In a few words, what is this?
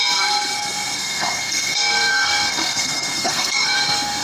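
locomotive bell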